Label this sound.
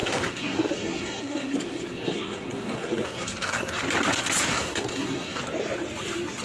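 pigeon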